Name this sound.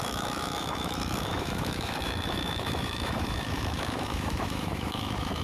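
motorcycle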